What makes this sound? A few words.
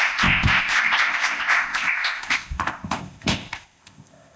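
applause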